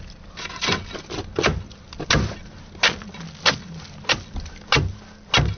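A regular series of short, sharp taps or crunches, about three every two seconds, beginning in earnest about a second in, over a faint low hum.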